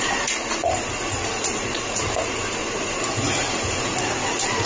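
Thick palabok sauce being scooped out of a large aluminium pan with a bowl and spoon: a few faint, scattered clicks of the spoon and bowl and soft squelches of the sauce over a steady low background.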